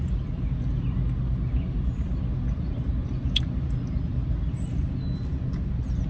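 Steady low rumble of outdoor ambience with a few faint bird chirps, a single sharp click a little past halfway, and quiet eating sounds as a sauce-dipped bite is taken.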